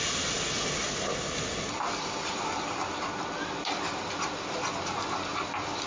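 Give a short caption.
Spice paste sizzling in hot oil with a splash of water in a metal pot, stirred and scraped with a wooden spatula: the spices are being fried down (bhuna). A steady sizzle, with sharp clicks of the spatula against the pot now and then.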